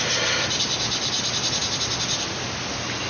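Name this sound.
handling noise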